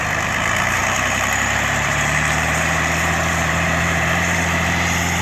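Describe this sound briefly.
Diesel engine of a Randon RK 430B off-highway dump truck running steadily while the hydraulic hoist tips the dump body.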